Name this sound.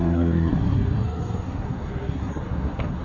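road traffic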